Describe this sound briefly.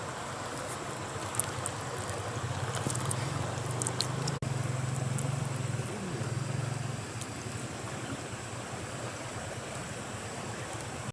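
Steady noise of running river water.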